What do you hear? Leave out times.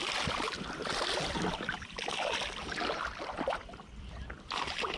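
Water splashing and sloshing in several irregular bursts.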